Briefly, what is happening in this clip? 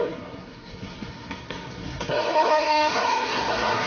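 Locomotive air horn sounding a chord of several notes in five blasts: long, long, short, long, long, the grade-crossing signal. Underneath runs the steady rumble and clickety-clack of a moving train.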